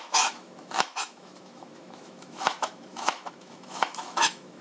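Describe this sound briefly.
Chef's knife mincing onion on a plastic cutting board: irregular runs of quick chops, each a sharp knock of the blade against the board.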